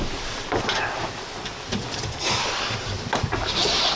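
A large fabric-covered van wall panel being lifted and fitted against the metal wall: scuffing and rustling with a few light knocks, the sharpest about three seconds in.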